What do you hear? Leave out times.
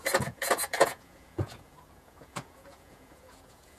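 Scattered light clicks and knocks of old oil-lamp parts, a metal chimney holder and a glass chimney, being handled on a workbench.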